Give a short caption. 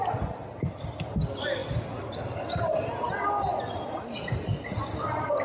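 Basketball bouncing on a hardwood gym floor during live play, with repeated sharp knocks and players' shouts echoing in the large hall.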